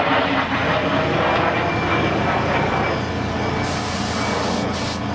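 Gravity-feed paint spray gun hissing as it sprays paint onto a motorcycle fairing, the hiss starting about three and a half seconds in with a brief break, over the steady drone of a machine running.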